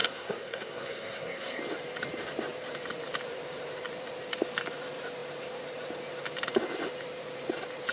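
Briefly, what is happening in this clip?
A faint steady hum with scattered light clicks and taps.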